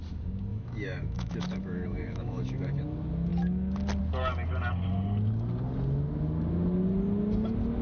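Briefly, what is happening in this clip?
Car engine heard from inside the cabin, rising in pitch as the car accelerates, with several upshifts where the pitch drops suddenly.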